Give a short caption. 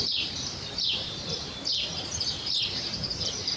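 Wild birds chirping in trees.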